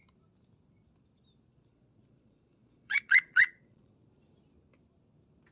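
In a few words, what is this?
bulbul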